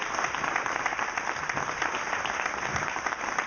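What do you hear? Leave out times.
Crowd of people applauding steadily and continuously, many hands clapping at once.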